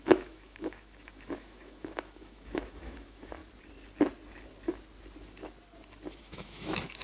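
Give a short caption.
A lump of white chalk being chewed.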